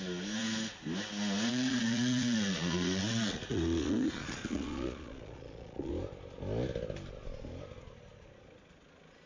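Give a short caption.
Dirt bike engine revving.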